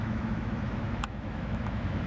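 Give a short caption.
Road traffic noise.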